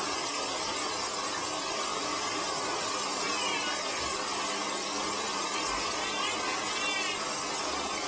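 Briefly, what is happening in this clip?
Shower water running steadily and draining through a round metal floor drain.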